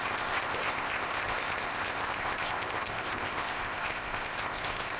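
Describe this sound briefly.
Audience applauding.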